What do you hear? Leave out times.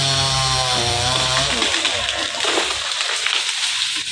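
Two-stroke chainsaw engine running steadily.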